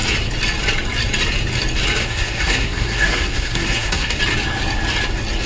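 White plastic spatula stirring wet granulated sugar in a hammered metal kadhai: a steady gritty scraping of sugar grains against the pan, the sugar not yet dissolved into syrup.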